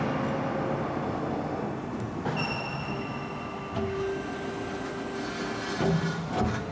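Steady din of industrial machinery, with high metallic squeals coming and going over it.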